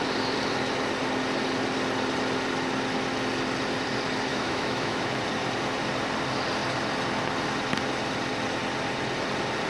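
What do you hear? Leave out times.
A vehicle engine idling with a steady hum and a few constant tones, unchanging throughout.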